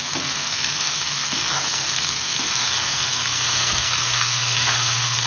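Steamed cluster beans sizzling in hot oil in a wok as the water left in them fries off, while a metal spatula stirs them with light scrapes against the pan.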